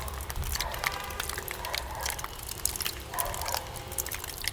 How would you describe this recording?
some wet, slushy snow melting off a roof and dripping into a puddle at the base of a concrete block wall. I'm walking on what's left of the crunchy snow and ice. We can hear some construction noises reflected off the wall. Recorded with an Olympus LS-10 and LOM mikroUši + windbubbles